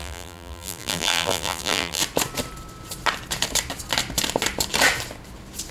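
A deck of tarot cards being shuffled by hand: a quick run of papery flicks and slaps as the cards slide over one another, starting about half a second in, with a short lull near the end.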